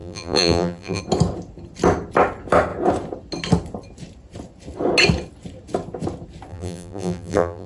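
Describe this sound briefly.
A metal fork tossing chopped salad in a ceramic bowl: irregular clinks and scrapes of the fork against the bowl, between softer rustling of the vegetables.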